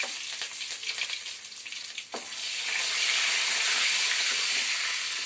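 Tempering of curry leaves, mustard seeds, urad dal and dried red chillies sizzling and crackling in hot oil in a kadai, stirred with a wooden spatula. The sizzle thickens and grows louder about two and a half seconds in.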